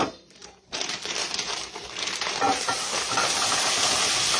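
Scallops poured into hot olive oil in a pan, sizzling from about a second in and getting louder and steadier, with a few crackles. Just before, a sharp snip of scissors cutting the bag open.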